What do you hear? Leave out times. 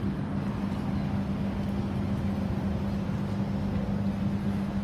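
Outdoor air-conditioning units, LG inverter condensers among them, running: a steady fan whoosh over a low compressor hum.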